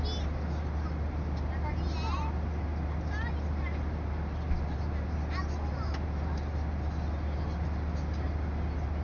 Airport, Alicante, Spain - (02) Inside airplane during landing
Recording of a landing in Alicante. Ryanair flight from Krakow.
Recorded with Soundman OKM on Zoom H2n.